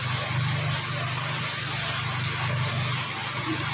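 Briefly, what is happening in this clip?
Steady low hum with an even hiss, constant throughout, with a few faint ticks: continuous room background noise.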